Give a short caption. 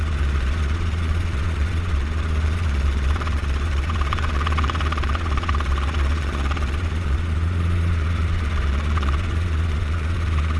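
Light helicopter's engine and rotor running steadily in cruise flight, heard from inside the cabin: a loud, constant low drone.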